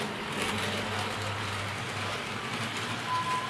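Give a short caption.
HO-scale model KiHa 35 diesel railcars running along the layout track: a steady low motor hum over the rolling noise of the wheels on the rails.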